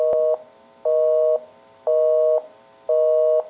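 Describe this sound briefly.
Western Electric Princess rotary dial telephone being dialed: a run of clicking bursts as each digit is dialed and the dial returns.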